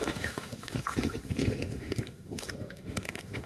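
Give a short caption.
Shallow water sloshing and splashing as a fishing net is pulled and handled by hand, with irregular small splashes and drips.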